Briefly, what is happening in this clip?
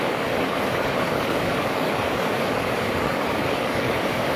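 A long string of firecrackers going off without pause, the bangs so rapid that they merge into one dense, steady crackle.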